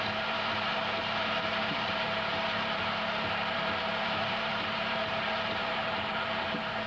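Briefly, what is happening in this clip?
Home-movie film projector running: a steady mechanical whirr with a constant electrical hum underneath.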